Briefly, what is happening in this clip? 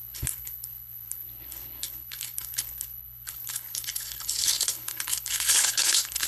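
Brittle biodegradable plastic wrapping crinkling as it is handled and opened.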